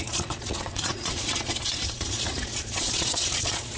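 Cellophane shrink-wrap being torn and peeled off a cardboard kit box, crinkling and crackling irregularly, with louder crinkling about three and a half seconds in.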